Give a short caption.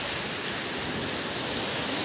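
Surf washing onto a sandy beach.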